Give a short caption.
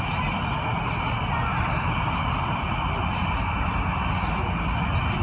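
Night insect chorus: a steady, many-voiced high shrill of insects calling together, over a constant low rumble.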